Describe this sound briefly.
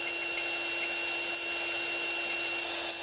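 DeWalt XR cordless drill with a larger bit, boring out a pilot hole to full size.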